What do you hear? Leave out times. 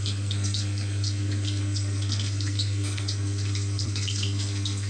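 A steady low electrical hum, with faint scattered light clicks and taps as a sheet of wheat-flour dough is rolled out with a rolling pin.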